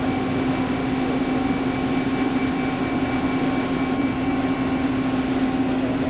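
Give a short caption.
Wire straightening and cutting machine running: a steady mechanical hum and whir with one constant low tone, unbroken throughout.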